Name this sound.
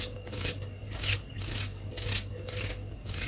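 knife cutting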